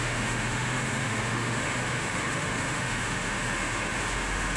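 Steady low rumble of motor-vehicle traffic, with an engine idling.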